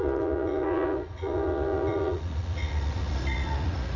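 Diesel freight locomotive's multi-note air horn sounding two blasts of about a second each, with a short break between, over the low rumble of the train.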